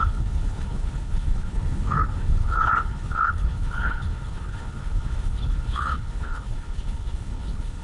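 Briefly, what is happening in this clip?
Crows cawing in short calls.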